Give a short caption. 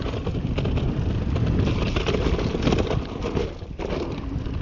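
Mountain bike rolling along a dirt trail: tyres on the packed dirt with a steady run of small rattles and knocks from the bike over the bumps.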